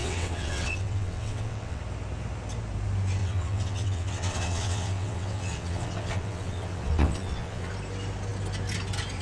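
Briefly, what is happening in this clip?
Heavy diesel engines of a D60 bulldozer and a 25-ton dump truck running steadily as soil and stone pour off the truck's raised tipper bed.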